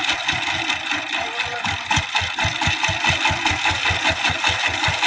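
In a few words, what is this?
tiller engine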